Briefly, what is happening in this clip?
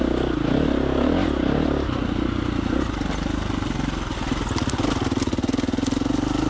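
KTM 350 EXC-F dirt bike's single-cylinder four-stroke engine running under throttle on a trail ride, its revs rising and falling as the rider works through the single-track.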